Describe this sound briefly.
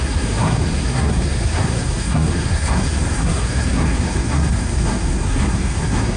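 Steam locomotives 3526 and 3801 departing: a loud hiss of steam.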